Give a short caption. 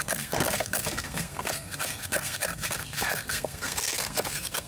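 Cleavers chopping crisp water spinach stems on wooden cutting boards: irregular sharp crunchy cuts.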